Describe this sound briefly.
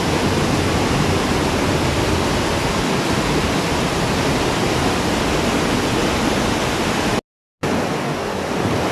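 Mountain stream rushing steadily over rocks and small cascades below a gorge walkway.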